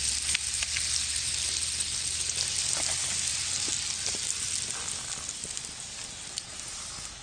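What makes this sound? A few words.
frying sausage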